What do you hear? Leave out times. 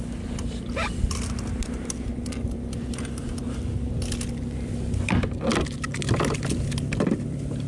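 Scattered clicks and knocks of fishing tackle being handled on a plastic sit-on-top kayak as a kisu (Japanese whiting) is reeled up and lifted aboard, over a steady low rumble with a faint steady hum.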